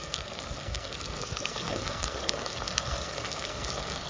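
Breaded pieces of surubim cachara deep-frying in a cast-iron pot of hot pork lard and oil: a steady sizzle with many fine crackles.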